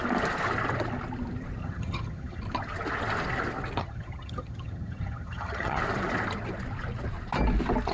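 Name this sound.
fishing net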